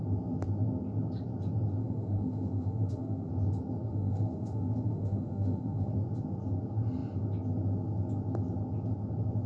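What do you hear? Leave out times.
A steady low hum, with faint irregular clicks from a kitten eating food out of a bowl.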